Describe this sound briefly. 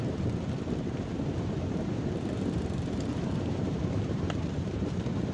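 Steady low noise inside a moving car's cabin in heavy rain, even and unbroken, with most of its weight in the low end.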